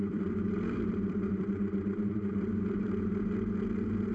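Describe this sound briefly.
Brushless Tiger motors and propellers of a 6S FPV multirotor running steadily in flight, heard through its onboard camera.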